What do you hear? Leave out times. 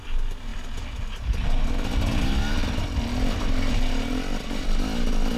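Husqvarna TE250 enduro motorcycle engine under load on a steep rocky climb, its pitch rising and falling as the throttle is worked, with the bike clattering over loose rocks.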